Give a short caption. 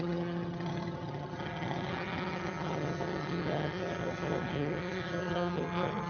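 Moki radial engine of a large-scale RC F4U Corsair idling as the model taxis, a steady low run that sags slightly in pitch.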